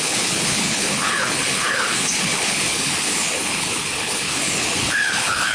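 Wind through tree foliage, a steady rustling hiss of leaves. A bird calls twice with short calls between about a half and one and a half seconds in, and a few more times near the end.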